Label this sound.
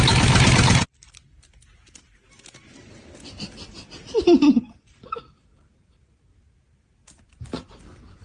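kitten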